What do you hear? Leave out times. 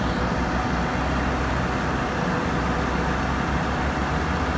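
Caterpillar hydraulic excavator's diesel engine running steadily under load while it digs and swings.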